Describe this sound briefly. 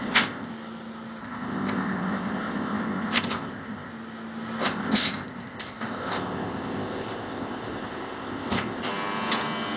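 Shinohara 52 offset printing press humming steadily while a printing plate is mounted, with scattered clicks and metal knocks of the plate and guards.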